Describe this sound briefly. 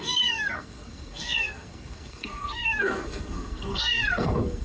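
Kittens mewing over and over.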